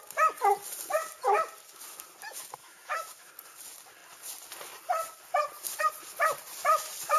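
Leashed dogs yelping over and over in short, high excited calls, about two or three a second, with a brief lull near the middle.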